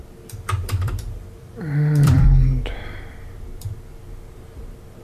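A few quick clicks of a computer mouse or keys at the desk, and about two seconds in a short wordless hum from the person at the computer, falling in pitch and then held for a moment; one more click follows.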